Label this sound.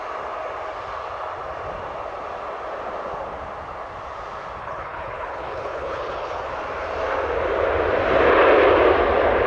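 jet engine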